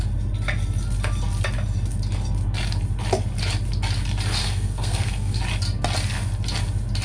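Cooked peanuts being stirred and tossed with a spatula in a container: a quick, irregular run of short scraping and rattling strokes over a steady low hum.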